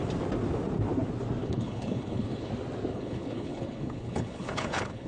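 Automatic car wash brushes and water spray working over the car, heard from inside the cabin as a dense, steady wash of noise. A few sharp knocks come near the end.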